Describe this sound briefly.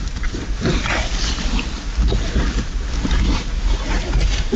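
European badger cubs shuffling and grooming in straw bedding inside a sett: faint, irregular rustling and scratching with scattered soft clicks.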